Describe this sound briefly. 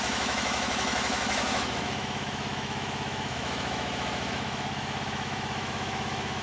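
Diggit EM15 mini excavator's engine running steadily while the boom and bucket are raised and lowered.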